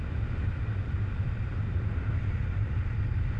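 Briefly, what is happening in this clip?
Wind rushing over a camera microphone in flight under a paraglider.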